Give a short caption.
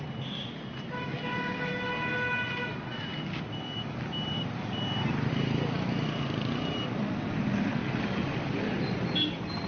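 Busy street traffic with vehicle engines running.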